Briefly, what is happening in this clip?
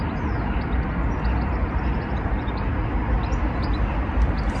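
Steady outdoor background noise on an empty railway platform, a low rumble with faint bird chirps scattered through it.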